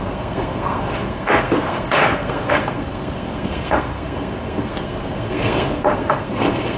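Handling noise as cord is pushed and pulled through a footrope knot: faint rubbing with several short, light clicks and knocks.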